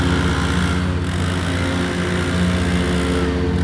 Gießen, Landesgartenschau, Deutschland - Evening lawnmowers
As the evening approaches, lawnmowers start circling the area near our studio. Heavy engines, the men wearing sound proof earphones. This and the songs of the nightinggale are the most prominent sounds around this time of the day. Recorded with a zoomH4N